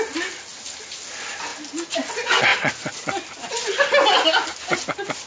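A dog whining and yipping excitedly as it jumps and snaps at the spray from a garden hose nozzle. There are a few short pitched calls at the start, then louder splashy bursts about two and a half and four seconds in.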